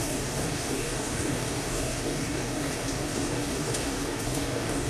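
Frying pan of pork in white wine simmering with a steady bubbling hiss while tomato sauce is poured in from a carton, with a few faint crackles near the end.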